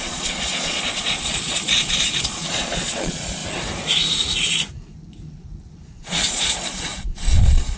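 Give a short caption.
Aerosol lubricant spray hissing through a straw nozzle onto a removed accelerator pedal assembly, in many short bursts and one long one, working the pivot of a throttle linkage whose cable had seized and held the throttle open.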